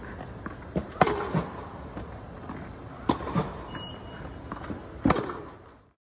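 Tennis balls being hit with rackets and bouncing on an indoor hard court, sharp pops about every two seconds, echoing under the dome. The sound then cuts off suddenly.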